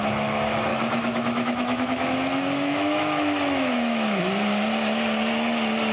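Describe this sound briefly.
Diesel pickup truck engine at full throttle under load on a truck pull.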